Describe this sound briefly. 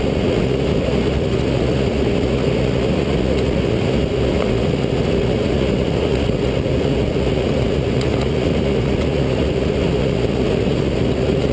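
Small open speedboat's engine running steadily at cruising speed, holding one even pitch, heard from on board with rushing wind and water noise around it.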